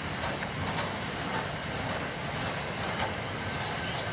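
Freight wagons of a steel train rolling past, a steady rumble of steel wheels on rail. The sound cuts off abruptly a little over four seconds in.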